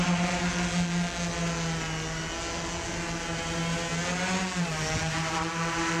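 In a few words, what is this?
drone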